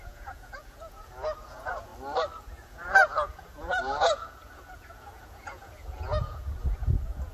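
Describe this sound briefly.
A flock of Canada geese honking.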